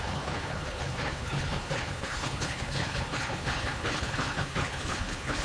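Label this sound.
steam locomotive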